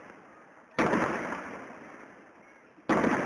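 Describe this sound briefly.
A fireworks display.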